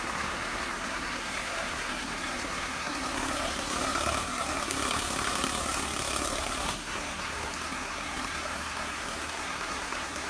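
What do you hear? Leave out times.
Sonalika DI 60 tractor's diesel engine running steadily, getting louder and easing back several times.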